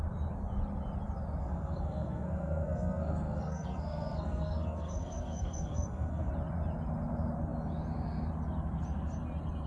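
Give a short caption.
Songbirds singing at dawn.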